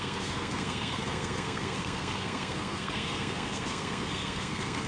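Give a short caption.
A motor vehicle's engine idling steadily, a low even hum.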